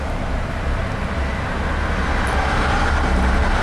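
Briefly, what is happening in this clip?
Low, steady rumble of passing road traffic.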